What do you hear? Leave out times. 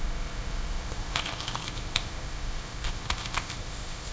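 Irregular clicking of a computer keyboard and mouse, about a dozen separate clicks over a steady low electrical hum.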